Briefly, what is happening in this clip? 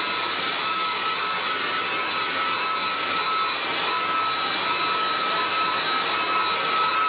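Handheld hair dryer running steadily on one setting: a constant motor whine over a rush of air. It is blowing over a freshly brushed layer of acrylic binder to dry it.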